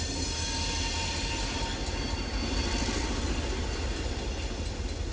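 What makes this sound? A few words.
locomotive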